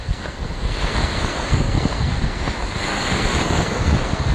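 Sea surf washing steadily, with wind gusting on the microphone in uneven low rumbles.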